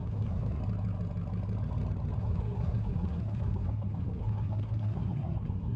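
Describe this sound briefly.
C2 Corvette Sting Ray's V8 idling loudly through its side-pipe exhausts just after a cold start.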